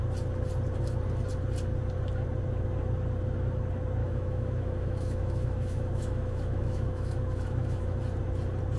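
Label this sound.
room tone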